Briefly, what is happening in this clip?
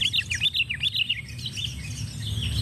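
Sooty-headed bulbuls calling.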